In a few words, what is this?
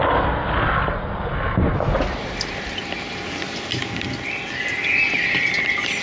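birds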